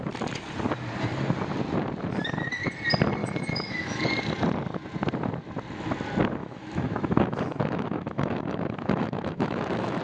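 Wind buffeting the microphone of a handlebar-mounted camera on a moving bicycle, with tyre and road noise and frequent rattling knocks from the bike. A high wavering squeal sounds for about two seconds near the start.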